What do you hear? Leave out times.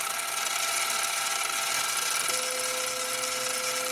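Mini mill's spindle motor running steadily with a high whine.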